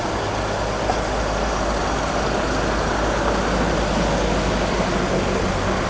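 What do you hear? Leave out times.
Street traffic going by.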